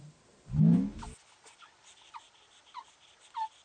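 A dog whimpering: three or four short, high whines, each falling in pitch, after a brief low voiced sound about a second in.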